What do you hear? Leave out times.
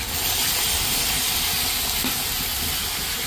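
Raw jackfruit pieces tipped into hot oil in an iron wok, sizzling and frying.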